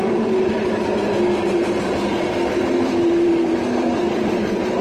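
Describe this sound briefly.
Loaded coal hopper cars of a freight train rolling past, their steel wheels on the rails making a steady, continuous rumble with faint ringing tones running through it.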